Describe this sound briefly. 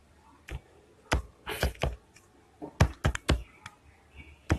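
A stylus clicking and tapping on a tablet's screen during handwriting: irregular, short, sharp clicks, faint overall.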